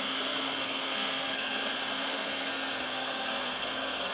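Electric hydraulic pump of a radio-controlled model Liebherr 946 excavator running with a steady whirring whine as the boom and bucket work.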